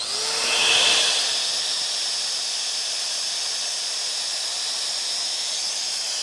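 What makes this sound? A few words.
router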